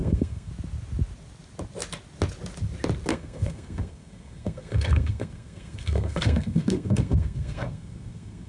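Irregular soft thumps and light taps of a cat scuffling on a hardwood floor and bumping under a chaise lounge, busiest around four and a half to seven and a half seconds in.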